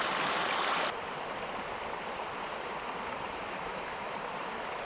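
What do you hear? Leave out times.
River water flowing in a steady rush.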